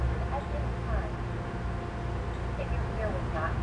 Soundscapes > Urban
Ferry between Dauphin Island and Fort Morgan, Alabama. Summer late afternoon, engines, passengers, seagulls, wind.